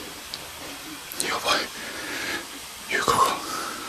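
Hushed, whispered voice: two short whispered utterances, one about one and a half seconds in and one near the end.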